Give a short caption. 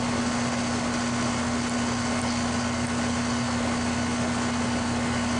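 Old 10 SEER Coleman packaged heat pump running: a steady, loud hum from the compressor and condenser fan, with one strong low tone over a constant rush of fan noise. It measures about 86 dB at 3.5 feet.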